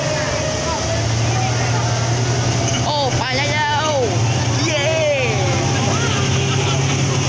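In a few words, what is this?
motorboat engine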